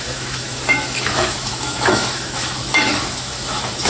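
Browned shallots and other pieces sizzling in a granite-coated wok while a wooden spatula stirs and scrapes them across the pan, with a scrape about once a second.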